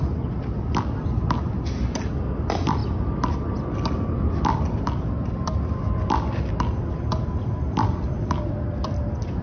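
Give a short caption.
A gray squirrel gnawing through a peanut shell close to the microphone.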